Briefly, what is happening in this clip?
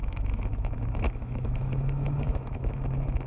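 Motorbike engine running while riding, with heavy wind buffeting on the microphone.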